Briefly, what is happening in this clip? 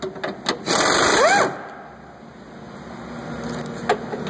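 Snap-on cordless ratchet running in four short bursts, backing out 13 mm bolts.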